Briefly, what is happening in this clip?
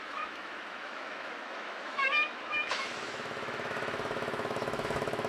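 Heavy trucks at an earthmoving site: a steady machine noise.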